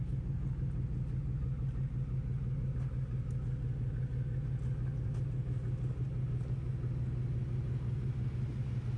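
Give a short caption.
2000 Chevy K2500 service truck's engine idling steadily.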